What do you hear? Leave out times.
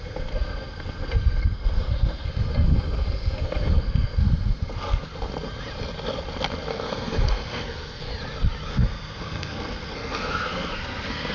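Radio-controlled scale rock crawler grinding up a loose dirt slope.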